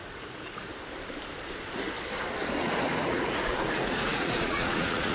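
Sea surf: waves washing onto the beach, the rush of water growing louder through the second half.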